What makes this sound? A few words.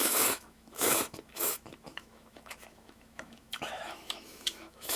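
eating noodles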